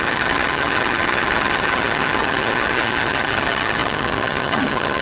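Mitsubishi Triton engine idling steadily, kept running so the automatic transmission's fluid level can be checked at the check plug. It gets slightly quieter after about four seconds.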